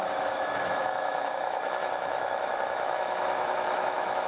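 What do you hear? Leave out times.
Detroit Diesel Series 60 diesel engine of an MCI D4500 coach bus running steadily, heard from inside the bus as a continuous drone with a faint high whine that rises and falls.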